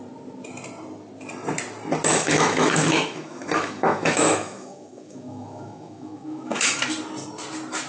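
Metal parts of a disassembled electric drill clattering and knocking as the motor and gear assembly is handled and set down on a hard surface. The clatter comes in two bursts of clicks and knocks, the loudest about halfway through.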